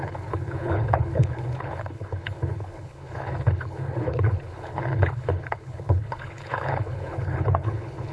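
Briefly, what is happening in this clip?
Choppy sea water sloshing and slapping against a surfski's hull as it is paddled downwind through wind waves, with irregular splashes from waves and paddle strokes over a steady low wind rumble, heard through a camera mounted on the deck.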